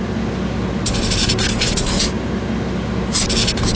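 A pen scratching across paper in two bursts of quick writing strokes, the first about a second in and the second near the end, over a faint low hum.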